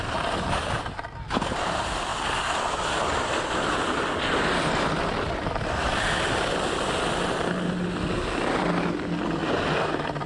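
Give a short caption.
Fischer skis sliding and scraping over packed snow on a downhill run, mixed with wind on the microphone.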